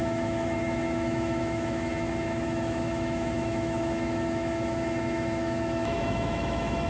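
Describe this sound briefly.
Helicopter cabin noise: a steady turbine whine over the low drone of the engines and rotor, heard from inside the helicopter.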